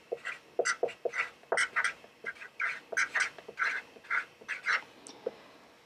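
Sharpie felt-tip marker squeaking on paper as words are written: a faint string of short squeaks, about four a second, one per pen stroke.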